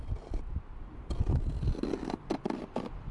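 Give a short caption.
Pencil scratching across plywood in short strokes as it is swung in an arc on a stick compass. Under it runs a loud, uneven low rumble of wind on the microphone.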